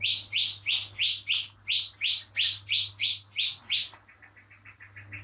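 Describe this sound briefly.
A bird calling.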